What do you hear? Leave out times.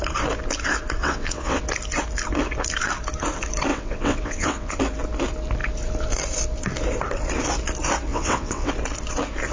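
Frozen matcha ice being bitten and chewed close to the microphone: a continuous run of crisp crunches and cracks as the ice breaks between the teeth.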